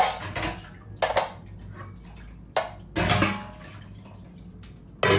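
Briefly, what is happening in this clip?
Steel utensils clattering and water splashing as dishes are rinsed by hand in plain water, in a run of irregular sharp clanks and splashes.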